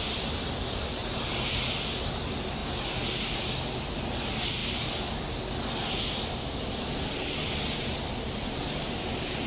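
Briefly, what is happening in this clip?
Slim Kombat compressed-air paint spray gun hissing as it sprays a blending third coat of over-reduced metallic basecoat.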